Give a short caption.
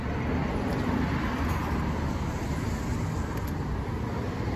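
Street traffic.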